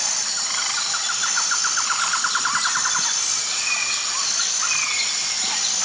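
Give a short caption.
Woodland nature ambience: a steady high chirring of insects with an even pulse, under scattered bird chirps and short trills.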